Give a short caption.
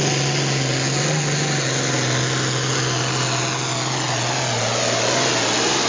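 Hot farm class pulling tractor's diesel engine running flat out under load while pulling a weight-transfer sled.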